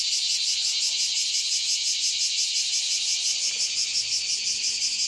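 A steady chorus of summer insects, a high buzzing that pulses evenly about five times a second.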